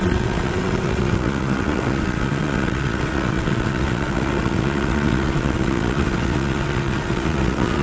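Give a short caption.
Motorcycle engine running at a steady speed under way, with wind rush on the microphone.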